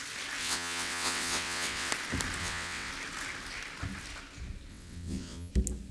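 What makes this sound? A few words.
applause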